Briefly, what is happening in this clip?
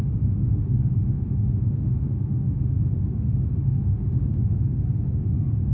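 Jet airliner cabin noise in cruise flight: the engines and rushing air make a steady low rumble inside the cabin.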